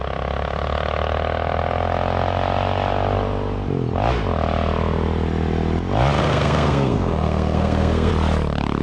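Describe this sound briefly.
Motorcycle with a current-model Dore aftermarket exhaust accelerating through the gears, its pitch climbing and dropping back at each shift.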